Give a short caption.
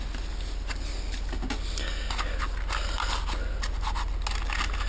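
Light clicks and short scrapes of small objects being handled by hand beside a meths burner, with a box of matches picked up.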